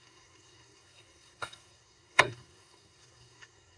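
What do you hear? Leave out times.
Metal hoe blade chopping into dry, stony soil.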